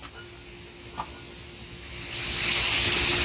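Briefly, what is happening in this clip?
Sharp metallic clicks and a clank from a lawn mower's blade-brake assembly parts being handled.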